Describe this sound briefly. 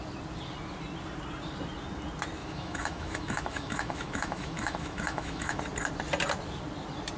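Hand-squeezed vacuum pump clicking in quick, even strokes, in three runs separated by pauses, as it pumps the air out of a sealed glass jar.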